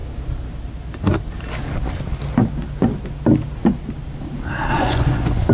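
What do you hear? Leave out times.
A long level knocking, tapping and scraping against a house-wrapped plywood wall as it is set in place to mark cut lines, with about a dozen sharp taps.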